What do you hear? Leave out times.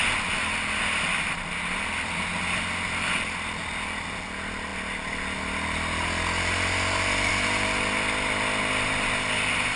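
BaltMotors Motard 200's single-cylinder 200 cc engine under way on the road, its pitch climbing and falling with throttle and gear changes.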